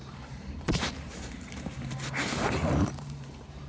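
A sharp knock about a second in, then rustling and scraping as things are handled and pulled out of a school book bag.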